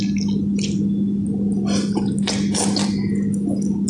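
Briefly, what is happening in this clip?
A person chewing and slurping spicy noodles: scattered wet smacking and sucking mouth sounds at irregular moments.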